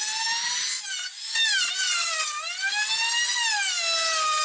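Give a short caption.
Handheld electric router cutting along the edge of a teak door panel: a loud, high motor whine whose pitch sags as the bit bites into the wood and climbs back as the load eases, again and again.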